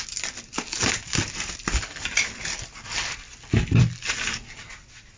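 Plastic cling film crinkling and rustling as a wrapped plastic frame part is unwrapped and handled, with a couple of knocks as a part is set down.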